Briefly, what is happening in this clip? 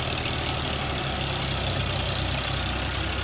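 Diesel tractor engines running steadily at low speed.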